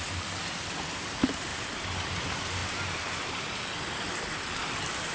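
Steady outdoor noise with wind rumbling on the microphone, with one sharp knock about a second in.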